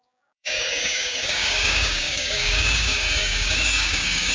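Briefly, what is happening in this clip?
Corded electric drill running under load as its bit bores through a circular saw's metal base plate, with a low hum and a whine that wavers in pitch.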